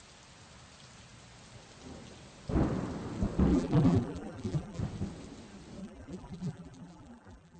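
Thunder: a sudden crack about two and a half seconds in, rumbling and crackling for a couple of seconds, then dying away, over a steady hiss of rain.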